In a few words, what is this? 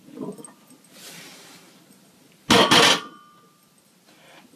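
barbell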